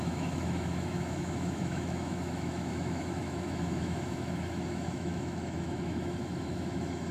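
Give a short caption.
Farm machine's engine, most likely a rice combine harvester's, running steadily at constant speed with an even hum.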